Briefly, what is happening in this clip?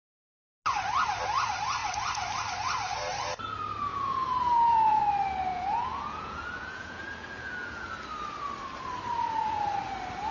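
Emergency-vehicle siren.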